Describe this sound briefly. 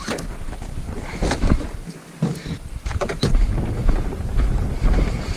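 Wind buffeting the microphone, with a handful of sharp knocks and bumps from a plastic fishing kayak being handled and moved over gravel.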